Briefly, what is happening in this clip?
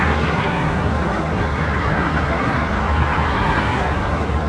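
Road traffic: several vehicles pass one after another, each a rising and falling swell of tyre and engine noise, over a steady low hum.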